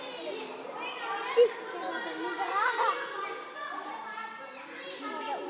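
Children's voices talking and calling out over one another.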